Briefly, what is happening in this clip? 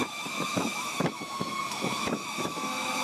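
Fire engine siren heard from inside a responding engine's cab.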